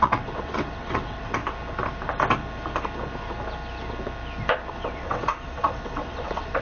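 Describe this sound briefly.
A puppy gnawing on a chew held in its paws.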